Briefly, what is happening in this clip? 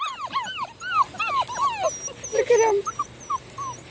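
A litter of tervoodle puppies yipping and whining together, many short high cries overlapping at different pitches.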